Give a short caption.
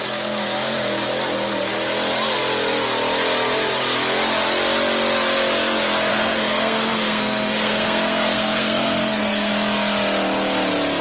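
Mud-bogging pickup truck's engine revving hard as it plows through a mud pit.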